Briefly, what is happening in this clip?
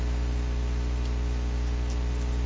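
A steady low hum with several faint, short clicks and ticks scattered through it, from gloved fingers handling and pressing small heat shields onto an iPhone 6 logic board.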